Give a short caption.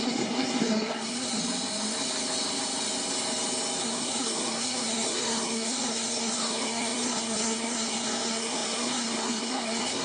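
Sound-equipped O scale model steam locomotive running, with a rhythmic hissing chuff.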